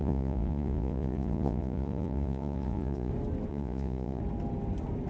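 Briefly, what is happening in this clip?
Steady low rumble of an Airbus A320-family airliner heard from inside the passenger cabin, the engines and airflow running evenly with a few faint steady tones in it.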